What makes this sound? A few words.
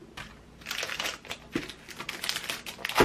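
plastic wrap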